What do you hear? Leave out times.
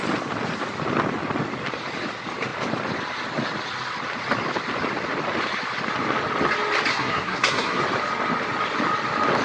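Indian Railways passenger coach running along the track, heard from its open doorway: a steady rumble of wheels on rails with clicks over the rail joints. A high steady tone comes and goes several times through it.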